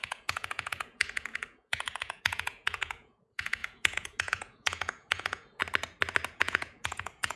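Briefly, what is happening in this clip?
Fast typing on a Bakeneko 60 mechanical keyboard fitted with lubed Tecsee linear switches, a POM plate and PBT keycaps.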